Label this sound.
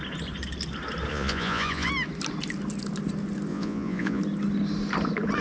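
bird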